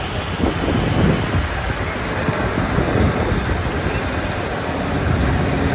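Busy city street ambience: steady traffic noise with a low, uneven rumble and some wind on the microphone.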